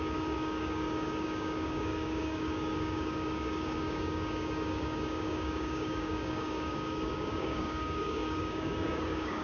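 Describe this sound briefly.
Leaf blower running steadily with its outlet held over an inflatable pool's valve, forcing air in to inflate the vinyl chamber: a constant whine of several tones over a rush of air.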